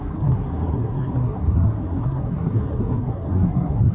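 Car driving at highway speed on a wet road, heard from inside the cabin: a steady low rumble of engine and tyres.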